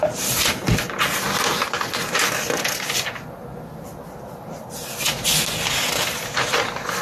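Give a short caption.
Paper pages of a thick hardcover book being turned and leafed through by hand, in irregular bursts of rustling.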